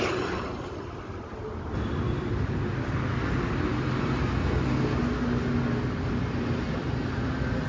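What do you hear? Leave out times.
Road traffic.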